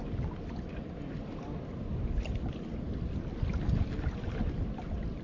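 Wind buffeting the microphone in a gusting low rumble, over water lapping at the rocky shoreline.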